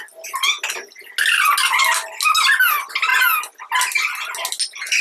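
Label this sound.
voice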